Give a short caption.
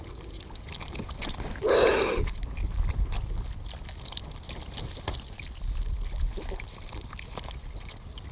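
A flock of black vultures crowding and feeding close around the camera: many short clicks and scrapes of beaks and feet on shells and mud, with wing flaps and a few short low sounds.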